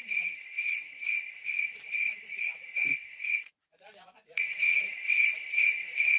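Cricket chirping: a high, steady trill pulsed about two to three times a second, which stops for about a second midway and then resumes.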